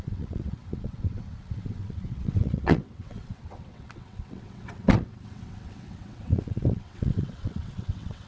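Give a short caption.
Rear seat backs of a 2010 Toyota Yaris hatchback being folded and moved by hand.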